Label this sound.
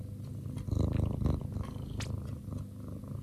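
cat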